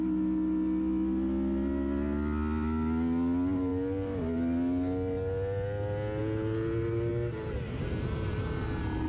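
Yamaha R1 inline-four engine accelerating hard, its note climbing through the revs with one quick upshift about halfway. Near the end the throttle shuts, the note breaks into noise and the revs fall away.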